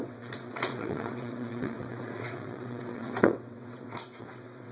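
A person landing tuck jumps on a carpeted floor: two heavy thumps about three seconds apart, with lighter knocks and shuffles between them, over a steady low hum.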